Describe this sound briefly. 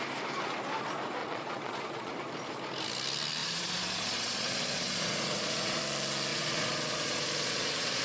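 Fiat 1300 tractor's diesel engine working hard under load while pulling a plough, a loud, rough running noise.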